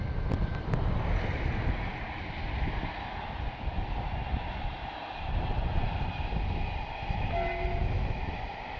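Passenger coaches of a locomotive-hauled train rolling past on the track: a steady, loud rumble of wheels and running gear, with faint high squealing tones above it.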